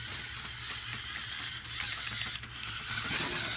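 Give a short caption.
LEGO Mindstorms EV3 tracked robot driving on a wooden floor: its servo motors whir and its tracks clatter.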